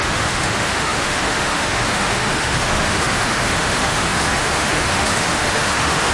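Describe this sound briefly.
Steady rain falling: an even, unbroken hiss of rainfall.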